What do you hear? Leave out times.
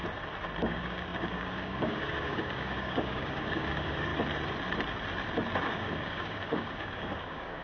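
Inside a car in heavy rain: steady rain and road noise.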